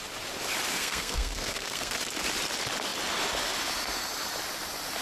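Nylon tent fabric and a sleeping mat and its bag rustling and crinkling as they are handled and pushed into the tent, with small clicks and a soft thump about one and a half seconds in.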